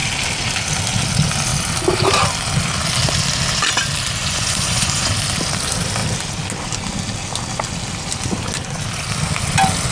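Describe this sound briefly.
Cooking over an open campfire: a steady hiss with occasional sharp crackling pops.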